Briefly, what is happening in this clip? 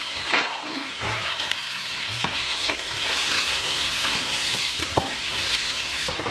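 Chopped carrot, celery, onion and potato frying in oil in a stainless steel pot, a steady sizzle.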